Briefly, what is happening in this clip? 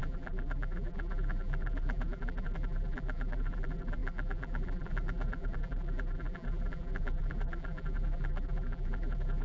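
Truck's diesel engine idling steadily, heard from inside the cab as a loud, even low hum.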